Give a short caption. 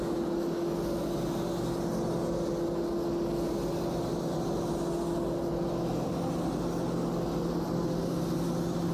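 Paint spray gun hissing with compressed air as it sprays the car.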